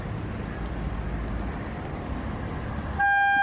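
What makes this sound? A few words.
train horn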